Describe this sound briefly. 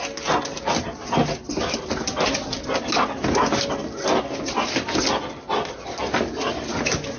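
Doberman panting in short, irregular bursts.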